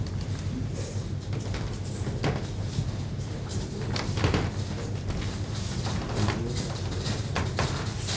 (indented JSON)
{
  "title": "Tallinn, Pikk, gallery",
  "date": "2011-04-17 20:50:00",
  "description": "concert at artspace, squeaking wooden floor, people coming in",
  "latitude": "59.44",
  "longitude": "24.75",
  "altitude": "29",
  "timezone": "Europe/Tallinn"
}